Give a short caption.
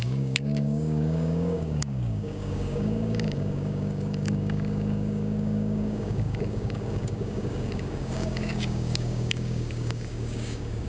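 Car engine running while driving, heard from inside the cabin as a steady drone.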